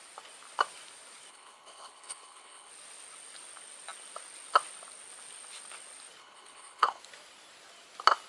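A tabby cat eating wet food from a bowl: short, sharp smacks and clicks of its mouth and tongue as it eats. Four louder ones come about a second in, near the middle, and twice near the end, with fainter ones between.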